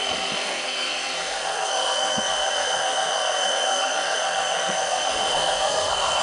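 A small motor running steadily with a high, even whine, with a few faint knocks from a hydraulic floor jack being pumped.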